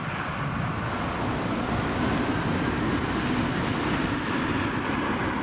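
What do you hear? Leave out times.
Road traffic passing on the adjacent road.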